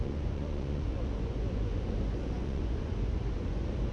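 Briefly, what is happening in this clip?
Steady rush of water pouring over a broad stepped river weir, an unbroken low noise.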